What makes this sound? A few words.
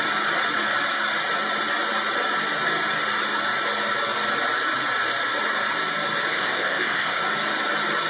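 milling machine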